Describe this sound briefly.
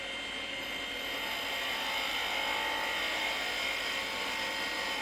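Wood lathe running with a steady motor hum and whine while a spindle roughing gouge is pushed in at an angle to make light cuts in the spinning spindle.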